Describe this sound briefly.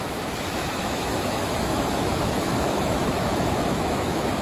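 Ocean surf breaking and washing up a sandy beach.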